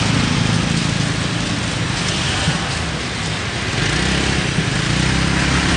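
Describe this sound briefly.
Street traffic.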